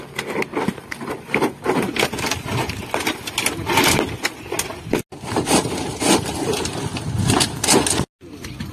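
A short-handled hoe chopping into hard red earth and breaking up clods: an irregular run of sharp knocks and scrapes, cut off briefly twice, with only quieter open-air ambience in the last second or so.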